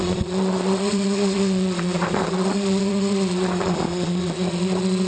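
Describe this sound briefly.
Quadcopter's electric motors and propellers buzzing steadily while it hovers, picked up close by a camera on the frame.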